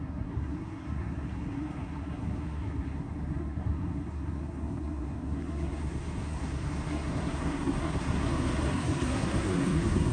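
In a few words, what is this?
engine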